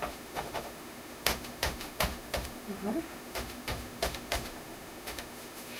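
A paint pouncer dabbing paint through a plastic stencil onto a journal page. It makes about a dozen sharp, irregular taps.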